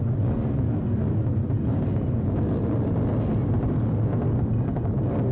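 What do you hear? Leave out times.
Many motorcycle engines running together at close range, idling and revving, loud and constant, with overlapping pitches rising and falling.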